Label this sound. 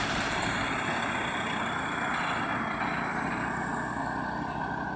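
truck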